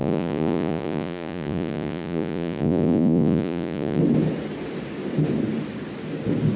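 Thunder rumbling in low rolls. It builds to its loudest about two and a half seconds in, then comes back in several weaker rolls.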